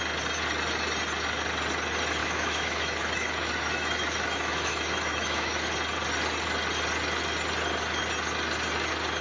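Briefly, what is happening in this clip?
Truck-mounted borewell drilling rig running while drilling: a loud, steady, unbroken machine din with a low hum beneath it.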